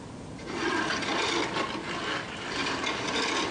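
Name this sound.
snow scraping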